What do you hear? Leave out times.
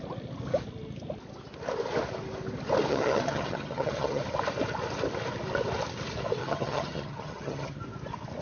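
Water splashing and sloshing as a large clay pot fish trap is worked loose and dragged through shallow, weed-choked water.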